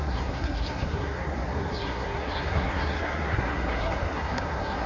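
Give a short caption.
Freight train led by an EMD SD40-2 diesel locomotive approaching from a distance.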